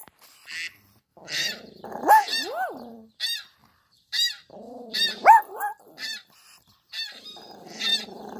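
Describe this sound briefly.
Dog sounds played back through a laptop speaker.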